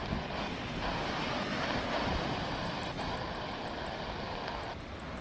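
Airbus A350's Rolls-Royce Trent XWB jet engines on landing approach and touchdown, heard as a steady rush mixed with wind buffeting the microphone, dipping briefly near the end.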